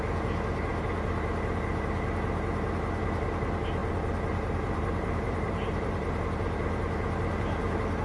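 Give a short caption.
Diesel railway engine idling with a steady low hum.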